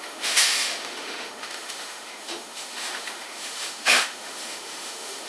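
Masking paper and plastic sheeting crinkling and rustling, with two louder short, sharp hissing rips about a second and nearly four seconds in.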